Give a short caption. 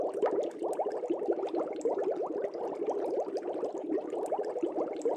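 Aquarium air bubbles bubbling steadily through water: a dense, continuous gurgle with many small pops.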